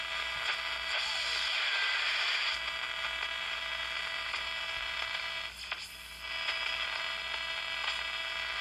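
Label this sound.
radio static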